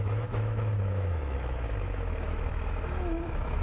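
Vintage diesel tractor engine working hard under full load as it drags a pulling sled. It runs steadily, its pitch sagging a little past the middle as the load builds.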